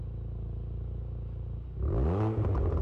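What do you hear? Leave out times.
Proton Suprima S's turbocharged 1.6-litre CFE four-cylinder engine revved from idle through its twin-tip exhaust.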